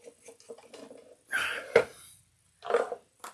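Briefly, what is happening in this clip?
Plastic waterproof cable connectors and cord being handled and threaded together: scattered small clicks and brief rustles.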